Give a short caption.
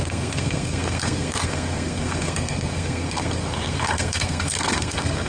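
Hard clear plastic clamshell packaging being handled and opened, with irregular crackles, clicks and scrapes of the plastic.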